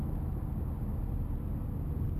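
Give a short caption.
Audi A6 3.2-litre V6 running steadily under way through a muffler-delete exhaust that keeps its two catalytic converters and four resonators. It is heard from inside the cabin, muffled by a camera housing.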